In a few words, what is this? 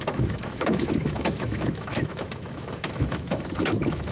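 taps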